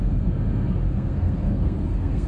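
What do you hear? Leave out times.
A car driving on a wet, slushy road: a steady low rumble of engine and tyre noise, heard from inside the car.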